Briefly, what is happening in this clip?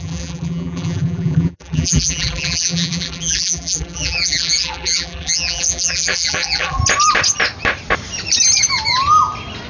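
Birds chirping and twittering, with many rapid clicks or flutters mixed in through the first two-thirds.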